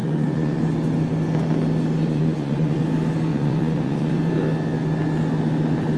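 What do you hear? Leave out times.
Jet airliner cabin noise in flight, heard from a seat over the wing: the steady roar of the turbofan engines and rushing air.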